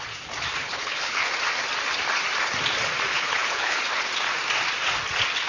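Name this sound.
audience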